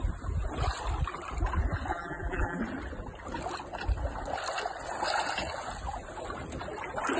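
Sailboat moving under sail: water rushing and splashing along the hull, with gusts of wind buffeting the microphone in irregular low rumbles.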